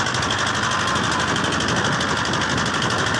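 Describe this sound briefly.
Motor boat's engine running steadily, with a fast, even chugging beat.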